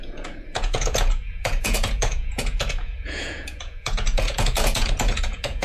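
Typing on a computer keyboard: a quick, irregular run of keystroke clicks as a command is entered at a terminal prompt.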